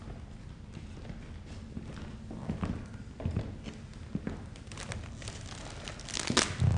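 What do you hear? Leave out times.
Gift wrapping paper crinkling and tearing as a present is unwrapped by hand: irregular rustles with several louder rips.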